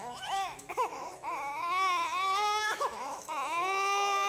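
Baby crying: a few short, rising-and-falling whimpers, then two long, high-pitched wails, the second starting a little past halfway after a brief catch of breath.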